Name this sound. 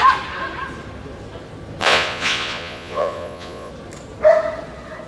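gunshot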